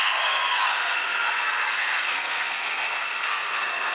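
A large crowd applauding and cheering steadily, with scattered shouting voices.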